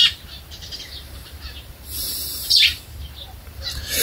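Two short, high bird chirps over a quiet background: one sweeping down at the start, another sweeping up a little before the three-second mark.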